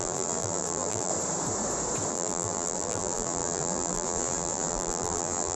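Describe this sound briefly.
Steady rushing of a fast mountain stream.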